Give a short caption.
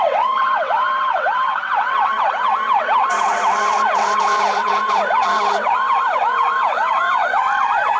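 Several fire apparatus sirens sounding at once.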